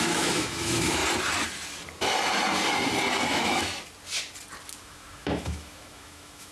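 Metal bench hand plane shaving wood: two stretches of planing strokes, the second beginning about two seconds in, then a single sharp knock about five and a half seconds in.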